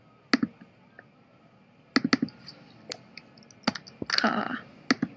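Computer mouse clicks and keyboard keystrokes: single sharp clicks at uneven intervals, with a quick run of three about two seconds in.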